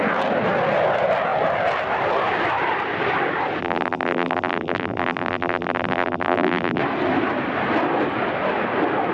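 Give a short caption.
Loud jet noise from an RAF Eurofighter Typhoon's twin Eurojet EJ200 turbofans as the fighter flies its display, a continuous rushing sound whose pitch drifts as the jet turns and rolls.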